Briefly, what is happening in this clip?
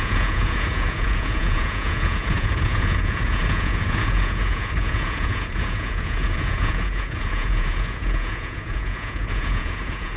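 Wind rushing over the microphone on a moving 2007 Suzuki Burgman 400 scooter, with the scooter's single-cylinder engine running steadily underneath at cruising speed.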